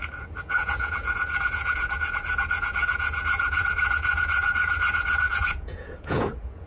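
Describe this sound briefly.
Small needle file rasping rapidly back and forth in a square hole in an earthing blank plate held in a vise, taking out a little material so the fitting sits flush.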